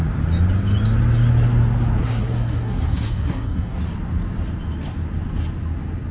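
Diesel engine of a stainless-steel Budd RDC self-propelled railcar running. Its engine note rises about half a second in, then holds steady.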